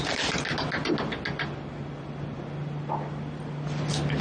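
A quick run of light, sharp clicks, about a dozen in the first second and a half, then a faint steady low hum, with a few more clicks starting near the end.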